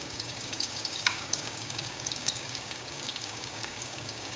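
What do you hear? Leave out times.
Pounded chili, shallot, garlic and dried-shrimp paste sizzling steadily in hot oil in a wok as it is stir-fried, with scattered sharp clicks and knocks of the spatula against the pan.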